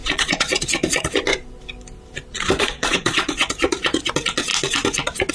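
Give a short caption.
A deck of tarot cards being shuffled by hand, a rapid run of card flicks and clicks.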